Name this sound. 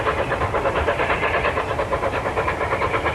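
steam locomotive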